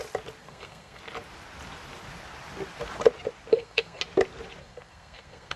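Thin clear plastic bottle crinkling and crackling as it is handled, with a cluster of sharp crackles about two and a half seconds in.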